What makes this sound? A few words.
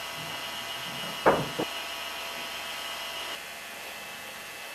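electrical hum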